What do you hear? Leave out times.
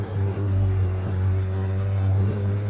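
Pacer diesel multiple unit pulling away from the platform.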